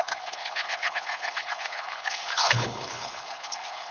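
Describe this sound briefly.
Scattered clicks, knocks and rustling of hands and body working at a plastic pool filter.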